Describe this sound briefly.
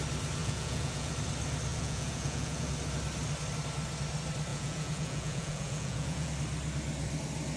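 1978 Pontiac Trans Am's 6.6-litre V8 idling steadily, heard close up at the open engine bay, with a low, even rumble and no revving.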